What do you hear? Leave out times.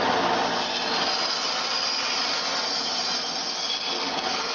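Bandsaw ripping a small log into boards against a fence, the motor and blade running steadily as the wood is fed through.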